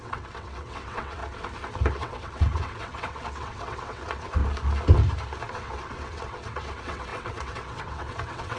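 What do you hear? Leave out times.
Shaving brush whipping shaving cream in a bowl: a fine, steady crackling squelch of lather that has come up thick and creamy, with a few dull knocks along the way.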